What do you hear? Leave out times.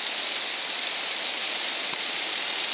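Steady rushing of surf and wind on the beach.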